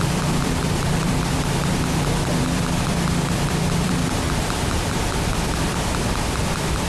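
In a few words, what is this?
ticking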